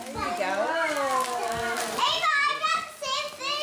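Excited children's voices without clear words: a drawn-out call, then high-pitched squeals from about two seconds in.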